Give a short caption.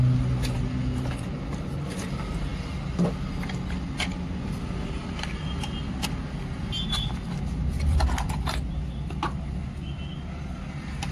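Cardboard packaging and a plastic toy cement-mixer truck being handled: scattered clicks and knocks over a steady low hum.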